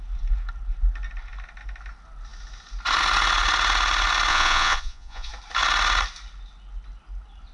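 Airsoft electric rifle firing on full automatic, close by. It fires one burst of about two seconds, then a short burst of about half a second a second later.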